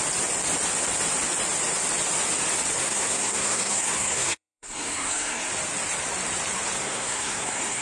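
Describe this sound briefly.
Heavy rain falling steadily, a dense even hiss.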